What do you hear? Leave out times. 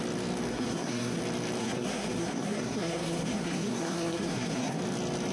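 Aquarium pumps running: a steady hum of several tones over an even hiss.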